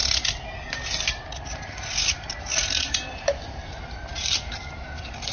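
Kitchen knife slicing through raw vegetables held in the hand: a series of faint, irregular crisp cuts.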